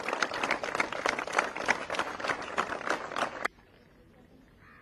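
Audience applause with many sharp individual claps, which cuts off suddenly about three-quarters of the way through, leaving near silence.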